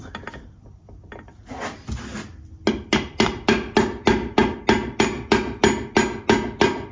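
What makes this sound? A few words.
hammer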